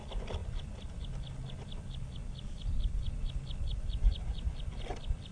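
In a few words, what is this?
animal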